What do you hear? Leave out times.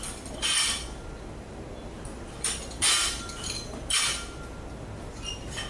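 Loaded barbell with bumper plates clanking through repeated snatch reps.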